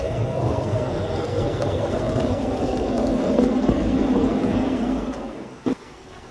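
OO gauge model tank locomotive running along the track, its small electric motor whirring and wheels rumbling on the rails, fading out about five seconds in. A single sharp click follows near the end.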